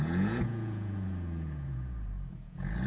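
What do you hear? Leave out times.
Mercedes-Benz W205 C300's turbocharged four-cylinder engine, through a JHG aftermarket valved exhaust, blipped repeatedly from idle, about a dozen times, each rev rising and falling back.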